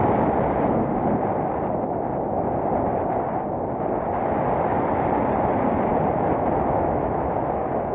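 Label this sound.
wind noise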